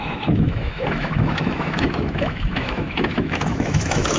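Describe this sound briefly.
A canoe being handled and hoisted up onto a man's shoulders to carry it. There are knocks and scrapes of the hull and yoke, and his rain jacket and pack rustle against the camera.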